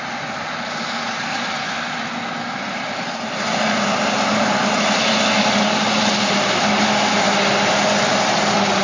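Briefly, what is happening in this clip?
Forage harvester at work with tractors alongside: the steady drone of the machine chopping maize and blowing it out of its spout, over a low engine hum.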